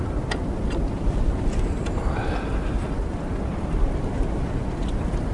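A few sparse, light clicks and taps of a hand tool working at a sawmill's power feed belt and pulley, over a steady low background rumble.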